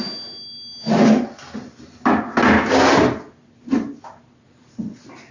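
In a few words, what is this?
cordless drill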